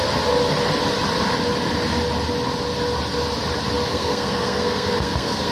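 Model train running along the track, heard from a camera riding on it: a steady mechanical running hum with a constant tone from the motor, and two brief low bumps about five seconds in.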